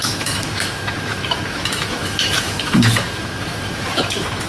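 A hand-twisted wooden spice mill grinding, giving a light run of small clicks and ticks. A short vocal sound comes about three seconds in.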